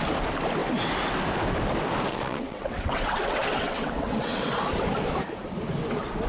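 Shallow seawater sloshing and washing around a person wading along a rock ledge, with small waves surging against the rocks and wind buffeting the microphone.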